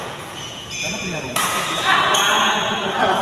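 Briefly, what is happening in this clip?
Badminton rally in an echoing indoor hall.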